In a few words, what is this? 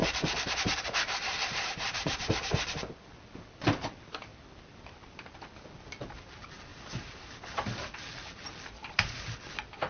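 sanding sponge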